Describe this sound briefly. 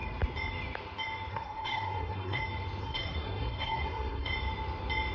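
Diesel locomotive approaching.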